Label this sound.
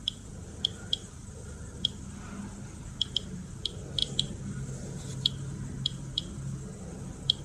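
Geiger counter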